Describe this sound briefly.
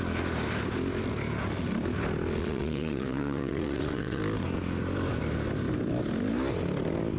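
Cannondale quad's single-cylinder four-stroke engine under way on a dirt track, revving up and down as the throttle is worked.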